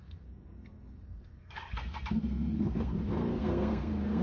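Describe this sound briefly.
ATV engine under way, its pitch rising and falling again and again with the throttle.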